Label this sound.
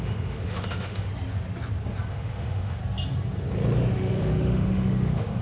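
engine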